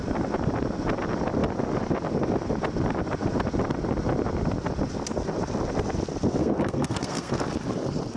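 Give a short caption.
Wind rushing over the microphone of a camera riding on a moving two-wheeler along a dirt road, with small rattles and knocks from the bumpy surface.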